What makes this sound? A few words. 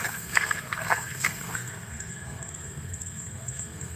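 footsteps in water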